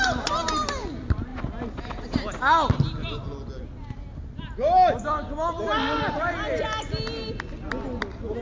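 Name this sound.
soccer ball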